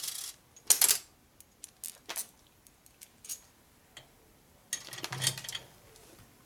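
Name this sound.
air ratchet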